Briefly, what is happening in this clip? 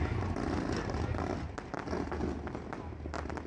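Aerial fireworks crackling.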